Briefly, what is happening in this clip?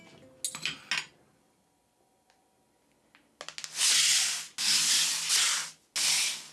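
Stick packets of Job's tears tea rustling as they slide across a tabletop, in several quick sweeps, ending in a fast rattling crinkle.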